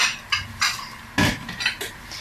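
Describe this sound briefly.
Kitchen dishes clinking and knocking on a stone countertop.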